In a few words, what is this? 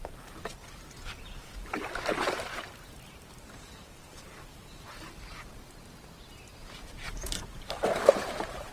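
fish splash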